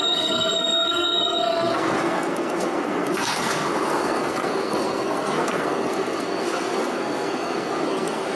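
R142A subway train's steel wheels squealing on the tight City Hall loop curve, with several steady high tones that stop about one and a half seconds in. The car then rolls on with a steady rumble and a few sharp clicks.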